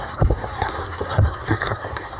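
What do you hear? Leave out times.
Plastic kayak moving on a choppy river.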